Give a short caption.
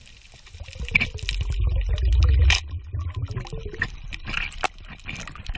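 Water gurgling and sloshing around an underwater camera as a diver swims.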